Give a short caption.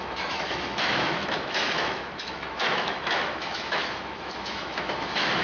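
Milk-can handle wire-forming machine running.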